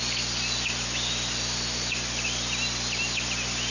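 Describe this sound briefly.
Bald eagle calling.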